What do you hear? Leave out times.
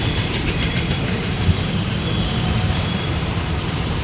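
Two-wheeler engine running at low speed while riding, with steady road and rushing noise.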